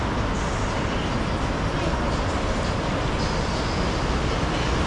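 Steady noise of city street traffic: engines and tyres of passing cars and buses blending into one continuous sound.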